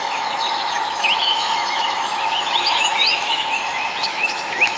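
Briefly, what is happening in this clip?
Eurasian beaver gnawing bark off a branch: faint, rapid scraping bites of its incisors on wood, coming in bursts.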